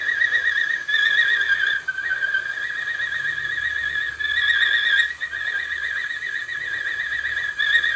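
A man whistling one long, high note with a fast tremble. The pitch shifts slightly up and down, with brief breaks about every second or two.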